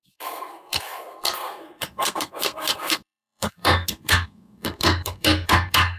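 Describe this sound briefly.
Small magnetic balls clicking and snapping together as slabs and columns of them are set onto a build and pressed into place: quick, irregular runs of sharp clicks with short pauses between them.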